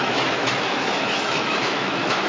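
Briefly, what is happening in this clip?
New York City Subway R142 train pulling out of the station, its cars running past over the rail joints with a steady run of clicks and a faint wheel squeal.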